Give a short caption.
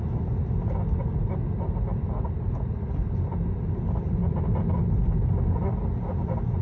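Steady road and tyre rumble inside a 2019 Tesla Model 3 Long Range on the move, with short faint squeaks and creaks now and then from the upper control arm. The creaking is the sign of a worn upper control arm that is due for replacement.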